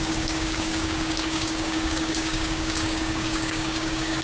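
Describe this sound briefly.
Steady heavy rain, a dense hiss with many single drops ticking through it. A low steady tone runs underneath without a break.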